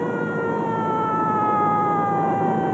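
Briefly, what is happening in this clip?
A train whistle sounding one long call over the rumble of a passing train.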